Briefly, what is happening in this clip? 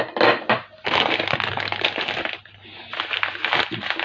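Clear plastic bag of 11/0 Czech glass seed beads crinkling as it is handled, in several bursts with short pauses between them.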